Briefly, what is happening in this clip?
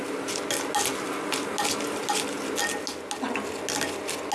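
A spoon clinking and scraping against a glass bowl as a salad of crispy fried-egg pieces and vegetables is tossed in its dressing.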